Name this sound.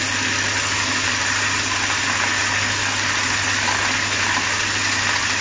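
belt sander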